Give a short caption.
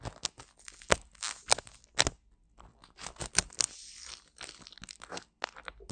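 A clear dried film being peeled and pulled off a rubber ear model with a metal pick: irregular bouts of crackling and tearing with short pauses between them.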